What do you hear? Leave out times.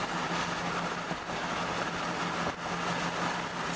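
Steady road noise heard from inside a moving storm-chase vehicle: tyre and air noise over a low, even engine hum.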